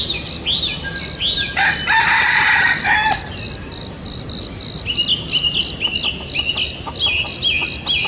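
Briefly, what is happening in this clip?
Birds calling.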